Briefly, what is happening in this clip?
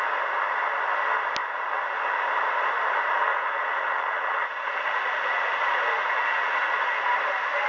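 Kenwood R-2000 communications receiver's speaker giving a steady, narrow hiss of band static.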